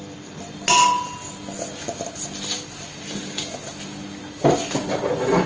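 Stainless steel bowl clanking once against metal about a second in, with a short clear ring after the hit. A softer knock and rustle of handling follow near the end.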